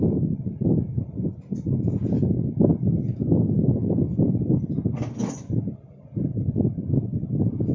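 Handling and rummaging noises as food packages are shifted about and stowed in a freezer: uneven dull knocks and bumps, with a few short plastic rustles, the loudest about five seconds in.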